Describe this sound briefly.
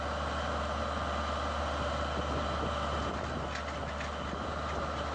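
Engine of a Case 660 trencher running steadily as its backhoe digs.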